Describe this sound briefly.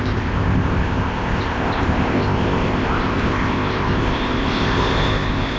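Road traffic noise.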